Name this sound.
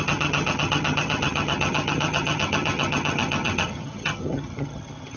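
hydraulic breaker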